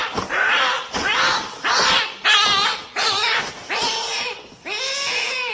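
A cat meowing over and over: about eight drawn-out, wavering meows in a row, each half a second to a second long.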